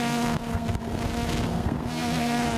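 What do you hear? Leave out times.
DJI Phantom quadcopter's motors and propellers buzzing at a steady pitch over a rushing hiss of wind.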